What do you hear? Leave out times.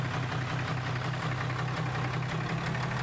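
Ram heavy-duty pickup truck's engine idling steadily.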